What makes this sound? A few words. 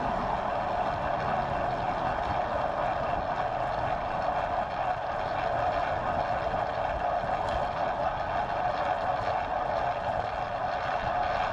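wind noise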